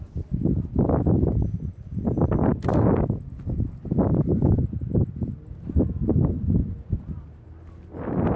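People's voices in short bursts of talk. Near the end, a loud, steady rushing noise sets in.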